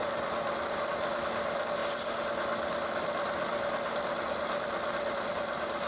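Bridgeport milling machine's cutter head spinning and face-milling a thin plastic sheet, a steady cutting noise with a fast, even pulsing.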